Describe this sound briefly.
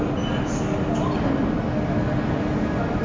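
Steady jet aircraft engine noise on an airport apron: a dense rumble with a constant low hum and a thin high whine.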